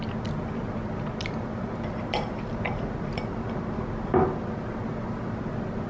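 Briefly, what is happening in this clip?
Knife and fork cutting soft French toast on a ceramic plate: faint squishing and small ticks.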